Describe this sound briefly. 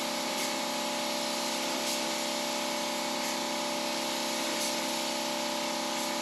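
Steady hiss of a gravity-feed paint spray gun blowing paint over a car body, over the continuous hum of the air compressor that feeds it.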